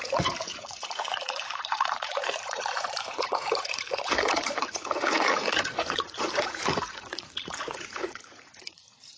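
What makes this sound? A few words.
water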